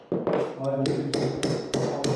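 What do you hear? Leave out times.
Hammer blows on a steel pin punch, driving the handle pins out of an antique Bowie knife's brittle Bakelite-type scales on a metal bench.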